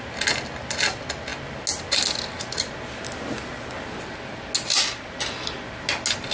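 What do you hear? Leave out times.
Irregular metallic clicks and clinks as the fence and small T-slot fittings of an Incra 1000HD miter gauge are handled and fitted by hand.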